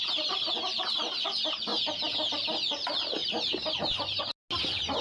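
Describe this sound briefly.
Many chicks cheeping nonstop in a dense, high chorus.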